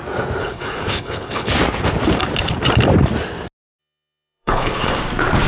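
Footsteps, scuffs and knocks as people move through a plywood-walled room, with a loud thud about two and a half seconds in. The sound cuts out abruptly for about a second, then scuffling movement noise resumes.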